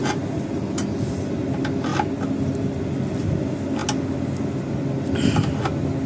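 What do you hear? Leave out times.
Bus engine idling steadily while the air-conditioning compressor is being charged with refrigerant, with a few faint clicks over the hum.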